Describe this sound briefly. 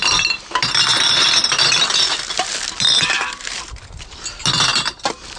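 Empty glass bottles and aluminium cans tossed one after another onto a heap of bottles and cans, clinking and clattering over and over, with rubbish in the bin being rummaged through between throws.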